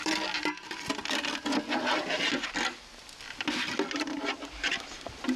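A utensil scraping and stirring food in a frying pan, in uneven bursts with many sharp clicks and crackles.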